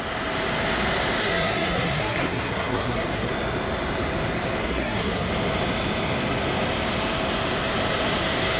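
Steady jet-turbine noise on an airport apron beside a parked Boeing 777 freighter: a constant rumble with a steady whine over it, not rising in pitch. It fades in just after the start.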